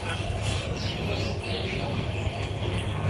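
A few short bird chirps over steady background noise with a low hum.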